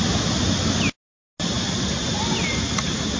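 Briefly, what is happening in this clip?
Steady outdoor background noise with a high, even drone and a few faint short chirping calls.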